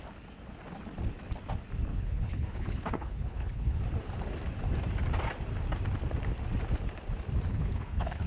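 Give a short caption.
Wind buffeting the microphone on a mountain-bike descent, with the bike clattering and knocking over rough trail.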